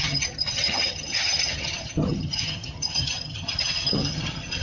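Passenger train carriage rattling and jangling as the train pulls slowly out of the station, with a couple of low knocks from the running gear.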